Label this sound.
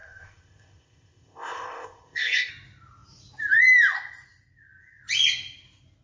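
parrot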